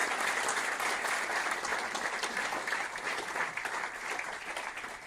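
Audience applauding the end of a talk: steady clapping from many hands that eases a little near the end and then cuts off suddenly.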